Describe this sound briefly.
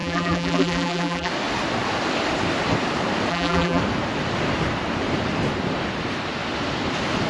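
Ocean surf breaking on a sandy beach, a continuous rush of waves, with wind on the microphone.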